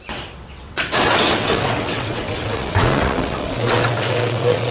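Garage door mechanism rattling, with a steady motor hum and a sharp clack about three seconds in.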